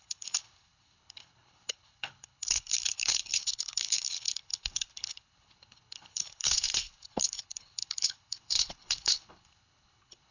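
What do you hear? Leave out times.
Flush cutters snipping through 3D-printed plastic support material and the supports snapping and crackling as they break away from the printed figure. The sound comes in irregular clusters of sharp clicks and crackles with short pauses between them.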